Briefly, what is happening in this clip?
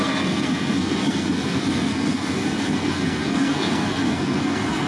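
A diesel locomotive's K5LA five-chime air horn gives a short toot.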